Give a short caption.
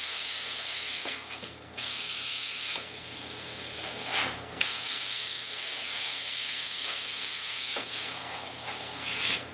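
Hand plasma cutter cutting steel plate: a loud, steady hiss of the arc and air jet, broken by a few brief gaps where the cut stops and restarts.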